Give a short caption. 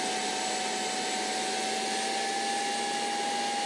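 JetCat model jet turbine in a radio-controlled CH-53 helicopter spooling up, its high whine climbing steadily in pitch.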